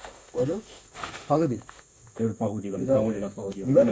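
A man's voice speaking in short phrases over a steady, high-pitched insect drone.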